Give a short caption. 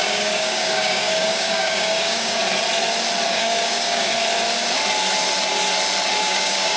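Cordless drill driver turning a spiral combination drill-tap-countersink bit through acrylic sheet, cutting an M3 thread.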